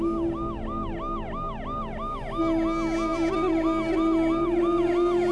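Ambulance siren in a fast yelp, its pitch rising and falling about three times a second, over a steady held low tone.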